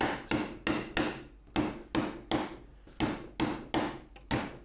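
A hammer drives 2-inch lost-head nails into the wooden walls of a beehive brood box. About fourteen sharp blows come at roughly three a second, in short runs of two or three with brief pauses between, and each blow rings briefly.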